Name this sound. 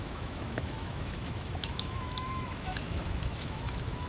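animal call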